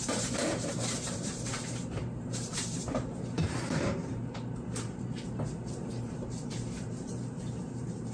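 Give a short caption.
Kitchen handling noise: scattered knocks and clicks.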